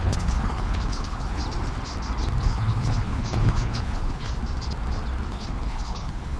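Insects chirping in short, irregular high-pitched trills throughout, over a steady low rumble.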